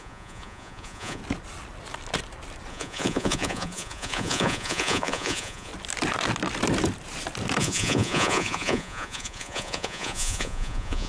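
A steer skull with horns and dried hide being pulled and lifted off rocky gravel: irregular scrapes and sharp knocks of bone, horn and hide against stones, thickest in the middle of the stretch.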